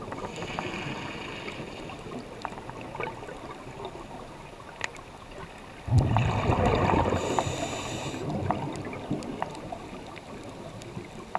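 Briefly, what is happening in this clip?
Scuba diver breathing underwater through a regulator.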